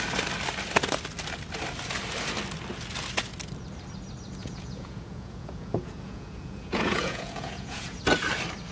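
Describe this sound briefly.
Concrete mix sliding and scraping out of a tipped wheelbarrow into a post's form.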